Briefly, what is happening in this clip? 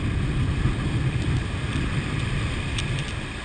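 Wind buffeting the microphone over the wash of water along the hull of a J/30 sailboat under sail.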